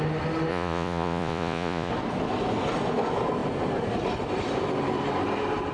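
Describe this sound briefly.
Hiroshima Electric Railway streetcar running round a tight curve.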